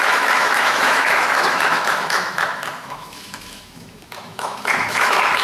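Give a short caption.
Audience applauding.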